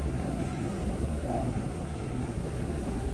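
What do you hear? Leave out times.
Steady low rumble inside a moving city bus: engine drone and road noise heard from a passenger seat.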